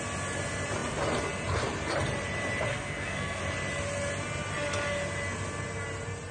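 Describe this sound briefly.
Komatsu crawler excavator working: its diesel engine runs steadily under load with a steady whine over it, and a few sharp knocks come as the machine works through brush.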